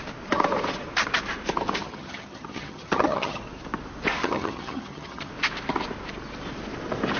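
Tennis rally on a clay court: racquets striking the ball back and forth, a sharp hit roughly every second. Near the end the crowd noise swells as the point finishes.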